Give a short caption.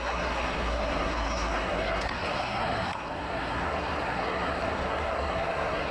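Passenger trains at a railway station, heard as a steady rumble and hiss.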